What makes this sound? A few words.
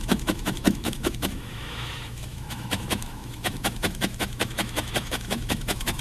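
felting needle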